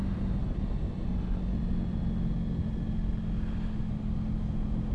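Honda ST1100 Pan European motorcycle's V4 engine running steadily at road speed, its note holding at a steady pitch, with wind rumble on the microphone.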